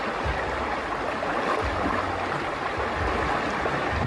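Shallow water sloshing and splashing as hands and bodies move through it while feeling for fish under the surface, with a few dull low bumps.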